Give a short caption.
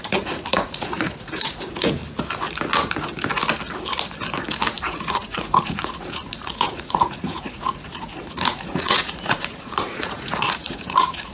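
Old English Sheepdog puppy crunching and chewing a whole quail treat, its bones cracking in irregular crunches.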